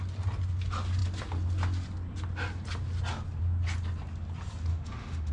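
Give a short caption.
Irregular light taps and clicks of a dog's paws and a man's flip-flops moving on a concrete driveway, over a steady low hum.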